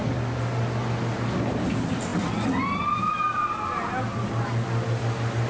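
Dark-ride ambience: a steady low hum throughout, pulsing quickly in the second half. About halfway through, a voice-like tone slides up and then down.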